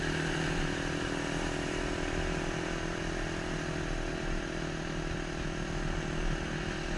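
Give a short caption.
Motorcycle engine running steadily while riding, its pitch drifting a little, under a constant rush of wind and road noise, as picked up by a GoPro Hero 3+'s internal microphone.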